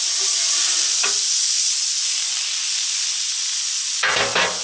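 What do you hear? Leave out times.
Chicken sizzling on a hot Blackstone steel griddle.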